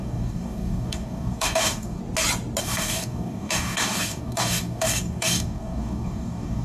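Metal spoon clinking and scraping against a ceramic plate as sliced ham is pushed off it into a metal pan: about nine sharp clinks and scrapes from about one and a half seconds in to nearly six.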